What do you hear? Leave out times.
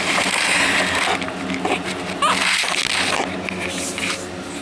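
Chihuahua puppy nosing and sniffing right at the microphone: bursts of rustling, snuffling noise and small knocks.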